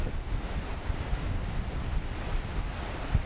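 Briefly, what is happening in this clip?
Ocean surf washing and churning around rocks as a steady rush, with wind buffeting the microphone in irregular low rumbles.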